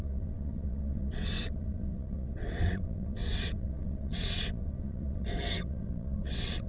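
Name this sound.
barn owl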